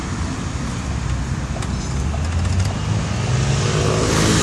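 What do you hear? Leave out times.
Road traffic.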